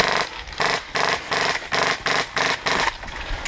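HPA airsoft RPK (CYMA RPK with a Wolverine Inferno Gen 2 engine) firing about nine short rapid bursts in quick succession, stopping about two and a half seconds in.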